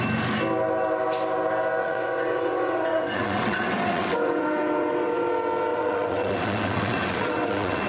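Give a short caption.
Diesel freight locomotive's horn sounding a series of long and short blasts as the train approaches and passes a grade crossing.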